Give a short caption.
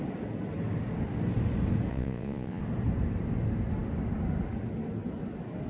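A KRL Commuter Line electric train running along the platform, its wheels rumbling steadily on the rails.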